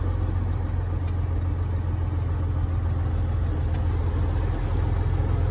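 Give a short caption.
Caterpillar 3406E inline-six diesel of a Freightliner FLD120 running at low revs as the truck pulls slowly around, heard from inside the cab: a steady low drone.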